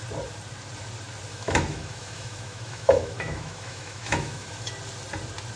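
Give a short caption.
Strips of beetroot and carrot sizzling in a pot of hot butter as a wooden spatula stirs flour through them, with a steady frying hiss and a few sharp knocks of the spatula against the pot.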